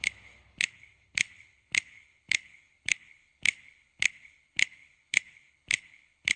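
Sharp clicks in a steady, even rhythm, about fourteen of them, a little under two a second.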